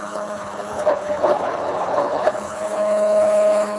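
Hand-held immersion blender running steadily down in a tall beaker, blending a thick tonnato sauce of egg yolks, tuna and olive oil into a mayonnaise-like emulsion. A few short knocks sound over the motor's hum.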